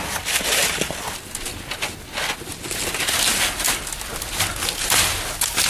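Heavy tan cloth rustling and scraping as it is pulled out, bunched up and carried, with a few sharp clicks. Sandalled footsteps scuff on sandy gravel near the end.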